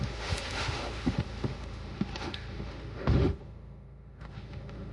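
Rustling and light knocks, then a car door slams shut a little over three seconds in. After the slam a low, steady engine hum is heard from inside the closed car.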